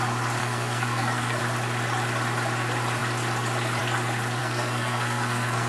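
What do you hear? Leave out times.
Steady hum of an aquarium pump with bubbling, trickling water from the tank's rising stream of air bubbles.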